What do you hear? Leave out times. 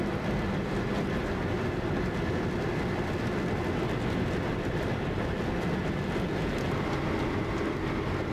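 Steady road and wind noise inside the cabin of a moving car, with a faint constant hum under it.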